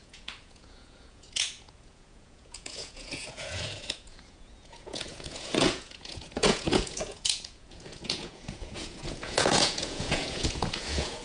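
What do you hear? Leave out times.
A large cardboard shipping box being slit open with a folding knife and handled, with scattered sharp taps, scrapes and tearing of cardboard and tape. In the later part, a plastic garment bag crinkles as it is pulled out of the box.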